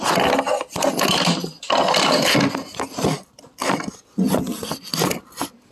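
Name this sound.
handling noise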